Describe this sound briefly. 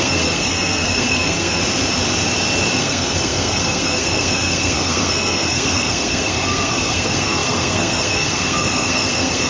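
Steady jet whine and rumble of a parked airliner at the gate.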